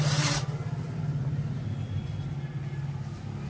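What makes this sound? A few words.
cordless drill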